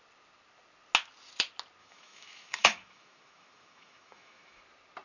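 Sharp handling clicks and a brief rustle as a thin stick-on radiation-shield pad is pulled off the back of a smartphone lying on a table: four clicks in under two seconds, the first and last loudest, then a faint tick near the end.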